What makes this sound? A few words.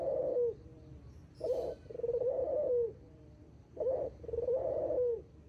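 dove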